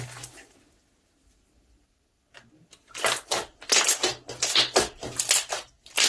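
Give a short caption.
Thick purple slime being stretched, pulled apart and squeezed by hand: sticky crackling and squishing in bursts.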